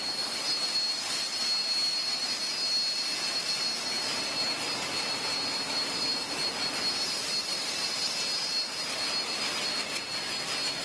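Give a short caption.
Potato slice washing and processing line running: steady machine noise mixed with rushing, splashing water.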